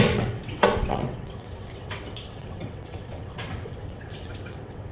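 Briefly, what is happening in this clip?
Irregular metal clanks and knocks from a shop engine hoist and the Humvee engine hanging from it as they are worked and rolled across the floor.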